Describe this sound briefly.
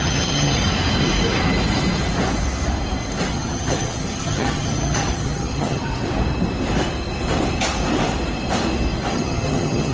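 New York City Subway train running along the platform.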